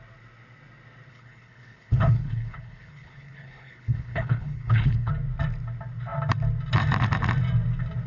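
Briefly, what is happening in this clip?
A vehicle push start.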